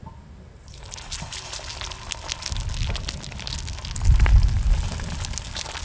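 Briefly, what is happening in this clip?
Battered rings and pieces deep-frying in oil in a wide cast-iron cauldron lid: a steady crackling sizzle like rain, with a few low rumbles.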